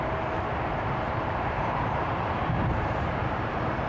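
Airbus A380's four Rolls-Royce Trent 900 jet engines at takeoff thrust during the takeoff roll: a steady, deep rumble with a hiss.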